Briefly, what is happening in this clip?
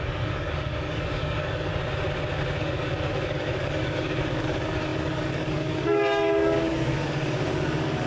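Freight train cars rolling past with a steady rumble and wheel clatter.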